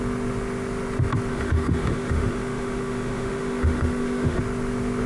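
A few scattered computer keyboard keystrokes, short clicks in small clusters, over a steady electrical hum.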